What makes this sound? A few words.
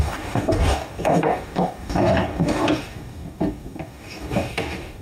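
wood handling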